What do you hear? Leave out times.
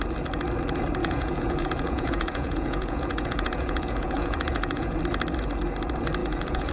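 Riding noise from a bicycle picked up by a GoPro: a steady, loud rush of wind and tyre rumble.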